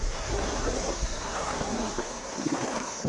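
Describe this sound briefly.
Outdoor creek ambience: running creek water with wind rumbling on the microphone.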